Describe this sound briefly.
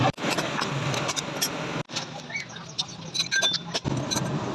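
Hand hammer striking a steel punch held in tongs, driving holes through the tang of a knife blank forged from an old file on a steel block anvil: a string of short, sharp metallic clinks at uneven intervals.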